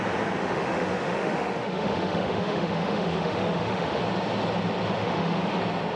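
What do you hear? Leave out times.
Boeing 757-300 jet engines running at taxi power as the airliner taxies by: a loud, steady rumble with a low hum.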